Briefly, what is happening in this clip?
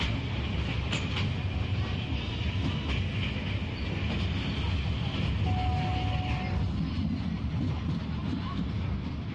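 Small amusement-park tourist train running steadily along its track, heard from aboard an open carriage as a continuous rumble of the running gear.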